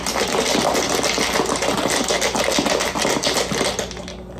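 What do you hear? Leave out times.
A lidded glass mason jar shaken hard to mix a matcha latte.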